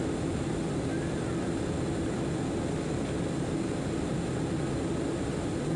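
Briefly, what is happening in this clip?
Steady jet-airliner cabin noise during the climb after takeoff: a constant low drone of engines and airflow with a faint high whine above it, heard from inside the cabin.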